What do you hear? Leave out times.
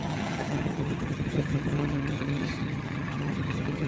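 Mankoo combine harvester's diesel engine running steadily.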